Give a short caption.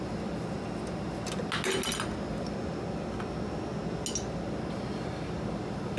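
Metal parts and tools being handled under a reach-in refrigerator.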